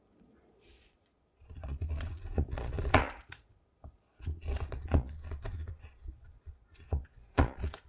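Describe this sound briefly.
Chef's knife chopping a bar of chocolate into shavings on a parchment-covered wooden cutting board.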